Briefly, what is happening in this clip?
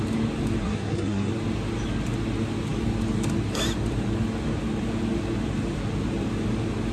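Steady low hum with hiss, as from a running fan or appliance in the room.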